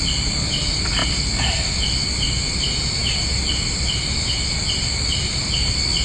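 Night insects: crickets chirping in an even rhythm, about two to three chirps a second, over a continuous high-pitched insect drone, with a steady low rumble underneath.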